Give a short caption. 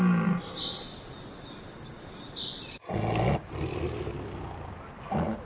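Three animal sounds in turn.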